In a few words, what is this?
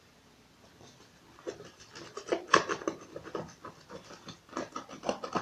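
paintbrush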